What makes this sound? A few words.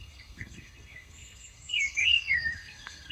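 scrub robin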